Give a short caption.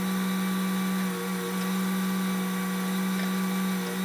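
Engine of a Clarke 350 XP portable band sawmill running.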